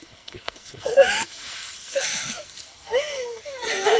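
A person crying: several short, high-pitched wavering sobs and wails, broken by breathy gasps.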